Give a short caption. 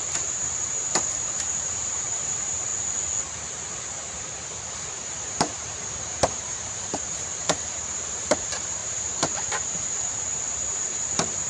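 Machete chopping into a dry bamboo pole.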